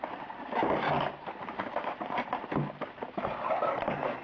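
Cardboard box and paper inserts being handled as the contents are pulled out: a run of small clicks, taps and scrapes, busiest about a second in.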